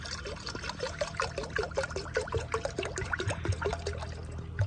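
Liquid glugging out of an upturned plastic bottle into an aluminium pot, a rapid string of bubbling glugs as air gurgles back up into the bottle.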